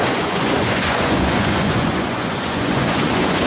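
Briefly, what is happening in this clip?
Small sea waves breaking and washing on a sandy shore.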